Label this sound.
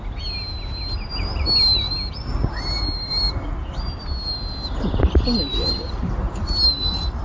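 wind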